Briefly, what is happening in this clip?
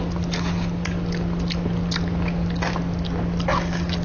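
Close-up eating sounds: biting and chewing French fries.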